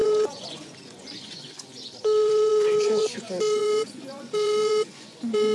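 Telephone call tones played through a smartphone's loudspeaker: two long beeps about a second each, then three shorter beeps about a second apart. The call to the mill goes unanswered.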